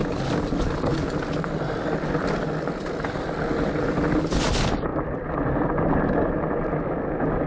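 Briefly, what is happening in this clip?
Rigid fat bike descending a rough dirt and rock trail: a steady noise of the tyres rolling over the ground.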